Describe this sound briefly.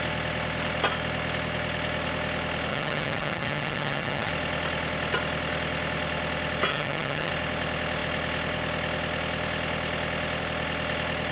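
Tractor engine idling steadily, running the hydraulics of a three-point-hitch log splitter, with several short, sharp metal clinks as steel pieces are set in place under the splitter's wedge.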